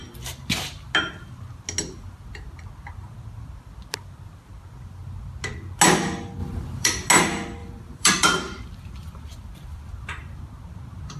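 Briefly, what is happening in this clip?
Soft-face hammer striking a socket used as a driver, tapping a new inner axle seal into the axle housing.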